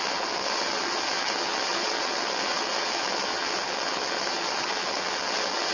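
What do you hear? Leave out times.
Steady road noise of a car driving along at speed: tyres on asphalt and wind, an even hiss that hardly changes throughout.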